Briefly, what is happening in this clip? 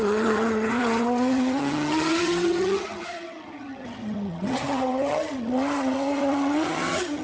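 Racing BMW S38 3.3-litre naturally aspirated inline-six in a Ford Escort Mk2 hillclimb car, revved hard through the gears and backed off into corners, its pitch climbing and dropping over and over.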